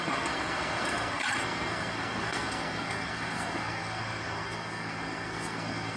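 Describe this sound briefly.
A few short clinks and knocks from the horse's tack and the aluminium step ladder as a rider climbs up and mounts a saddled horse, heard over a steady low hum.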